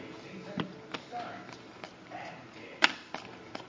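Glossy trading cards being flipped and shuffled by hand, with a few short sharp clicks as the cards snap against one another, the loudest about three seconds in.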